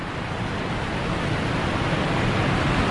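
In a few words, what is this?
waterfall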